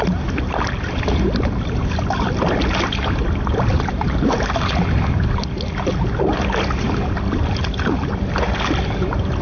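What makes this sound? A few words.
kayak water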